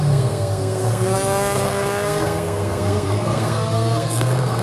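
Several folkrace cars racing on a gravel track, their engines running hard together, with a few engine notes rising and falling against each other as the cars drive through a bend.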